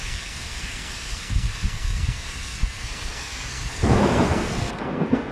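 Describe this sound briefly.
Heavy rain pouring onto a river's surface, a steady hiss, with low rolls of thunder.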